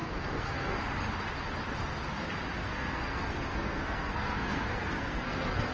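Steady low rumble of street traffic in a town street, with no distinct events standing out.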